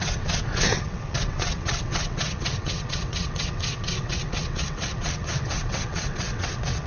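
Filbert paintbrush scrubbing oil paint into canvas with quick, even back-and-forth strokes, about five a second.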